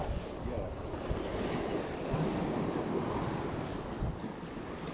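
Surf washing and breaking against the rocks of a jetty, with wind buffeting the microphone.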